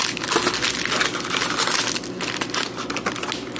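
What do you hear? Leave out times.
Packaging being opened by hand, mostly a thin plastic parts bag crinkling and tearing, with small plastic bricks clicking against each other.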